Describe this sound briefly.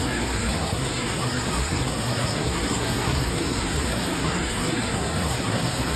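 Cedar Falls waterfall pouring into its plunge pool: a steady, even rush of falling water that does not change.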